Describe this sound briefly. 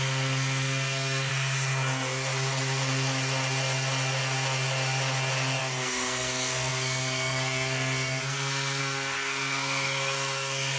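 Electric random orbit sander running, its disc grinding rust and mill scale off a steel hatch.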